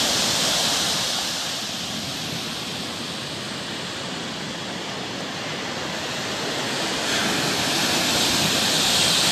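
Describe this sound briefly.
Ocean surf breaking and washing up a sandy beach: a steady rushing that swells and eases as the waves come in.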